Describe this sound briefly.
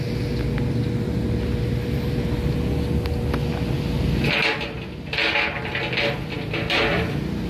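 A steady low engine hum from a running machine or nearby traffic.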